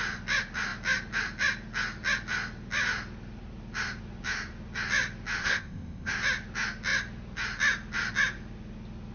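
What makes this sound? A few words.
crow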